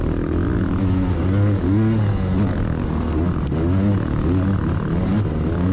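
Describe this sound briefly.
Dirt bike engine running hard on off-road singletrack, its pitch rising and falling again and again as the throttle is opened and shut over the rough trail.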